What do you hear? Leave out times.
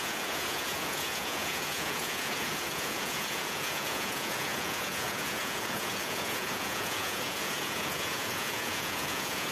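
Power loom weaving at full speed: a loud, steady, rapid mechanical clatter that does not let up.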